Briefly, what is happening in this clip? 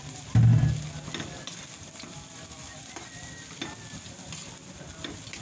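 Food sizzling in hot oil in a wok as a spatula stirs it, with frequent scraping clicks of the spatula against the pan.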